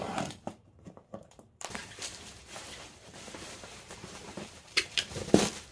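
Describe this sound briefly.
A tape-wrapped cardboard parcel being opened.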